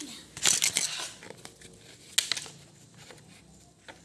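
Hard plastic parts of a stacking shoe rack clicking and knocking as a red leg frame is fitted onto a white shelf panel: a cluster of clicks in the first second, one sharp knock about two and a half seconds in, then quieter handling.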